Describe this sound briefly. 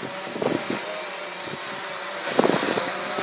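Quadcopter drone flying overhead: the steady, pitched buzz of its four propellers, broken by about seven irregular loud rushing bursts on the microphone.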